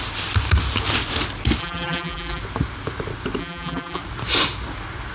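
A few scattered clicks of computer keyboard keys as a command is typed and entered, with a short soft hiss about four and a half seconds in.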